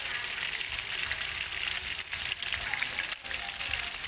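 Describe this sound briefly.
Chicken wings frying in hot oil in a metal wok, with a steady crackling sizzle.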